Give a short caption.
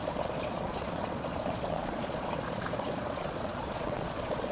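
Thin stream of water trickling and splashing steadily from the spout of an old stone wall fountain.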